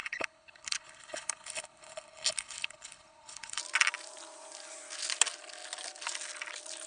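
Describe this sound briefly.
Sped-up time-lapse audio of car door reassembly work: a rapid, irregular run of clicks, crackles and rustles over a steady faint hum.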